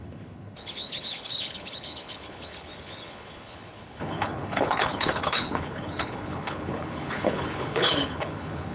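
Small birds chirping for a couple of seconds, then glass bottles clinking and rattling in a wooden crate as it is carried and set down on the ground, with a few sharp clinks.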